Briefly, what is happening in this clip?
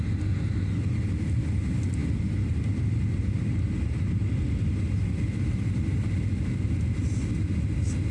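Steady low roar inside a Boeing 737's passenger cabin in flight: jet engine and airflow noise, with a faint steady whine above it.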